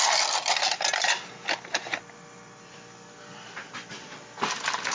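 Plastic bags of vegetables being rustled and crinkled while they are handled and pulled out. The crinkling is loudest for the first second or two, dies down, and starts again near the end.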